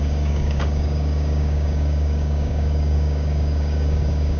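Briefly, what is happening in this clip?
Kubota BX25 subcompact tractor's three-cylinder diesel engine running steadily while it powers the backhoe digging out a maple stump's root. A few faint clicks come through over the engine.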